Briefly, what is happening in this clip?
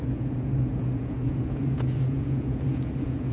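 Steady low hum of a Warsaw Metro train standing at an underground platform with its doors open.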